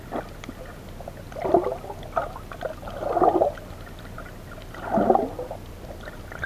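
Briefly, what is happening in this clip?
Water gurgling and sloshing around an underwater camera, faint.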